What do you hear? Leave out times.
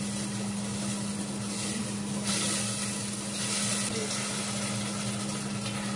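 Wooden spoon stirring a simmering tomato sauce in an aluminium pot on a gas burner, the sauce sizzling.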